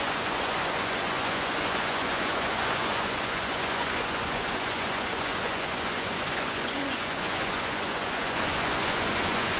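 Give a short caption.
Heavy rain falling steadily, an even hiss.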